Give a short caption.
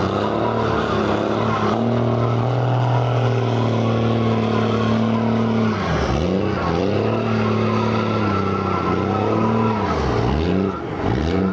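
Pickup truck engines held at high revs in a tug-of-war pull, tyres spinning in the dirt.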